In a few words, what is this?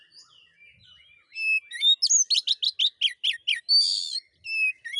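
magpie-robin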